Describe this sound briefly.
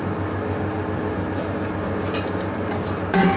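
Steel kitchen utensils clinking and knocking: a few light clicks.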